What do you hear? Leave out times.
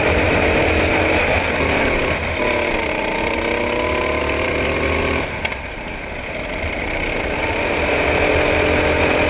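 Go-kart engine heard from on board, running hard at high revs.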